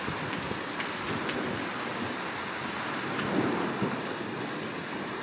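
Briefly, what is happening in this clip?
Heavy thunderstorm rain pouring steadily, with thunder rumbling.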